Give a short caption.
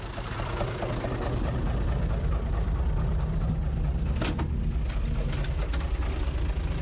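UTB 445 DT tractor's diesel engine running while the tractor drives, heard from inside the cab.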